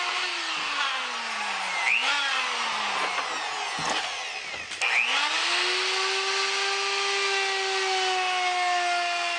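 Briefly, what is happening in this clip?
Electric router with a bearing-guided side-cutter bit trimming overhanging Formica laminate flush with the countertop edge.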